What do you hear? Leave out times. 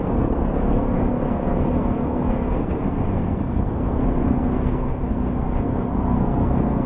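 Suzuki DR-Z400 supermoto's single-cylinder four-stroke engine running at a steady cruise, with wind rumbling on the microphone.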